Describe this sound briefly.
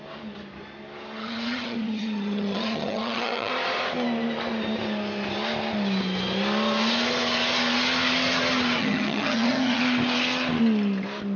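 Off-road race vehicle's engine revving hard on a dirt course, its pitch rising and dropping again and again. It comes in two loud stretches with a quieter dip in between.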